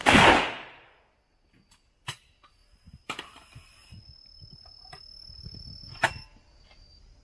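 A single shotgun shot at a clay target, its sound fading over about a second, followed a few seconds later by several sharp clicks, the loudest near the end.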